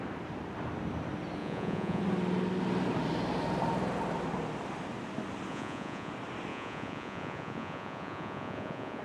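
Steady rumble of highway traffic with wind noise on the microphone.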